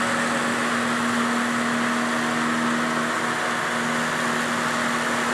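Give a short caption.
Turmeric grinding plant running: the belt-driven grinder, rotary airlock and vibro sifter together make a loud, steady mechanical drone with several steady hums.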